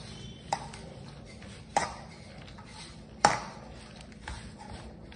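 Hands rubbing and squeezing crumbly maida dough in a stainless steel bowl, a soft rustling, with three sharp knocks against the bowl about a second and a half apart, the last the loudest.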